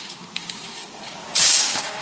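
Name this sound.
hand saw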